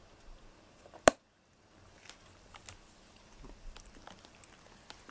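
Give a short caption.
Cat grooming itself, its tongue licking its fur in a run of small wet clicks.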